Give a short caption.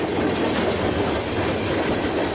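Freight train of loaded tank cars rolling steadily past at close range: a continuous rumble of steel wheels on rail with clickety-clack over the rail joints. A couple of brief high screeches rise over it.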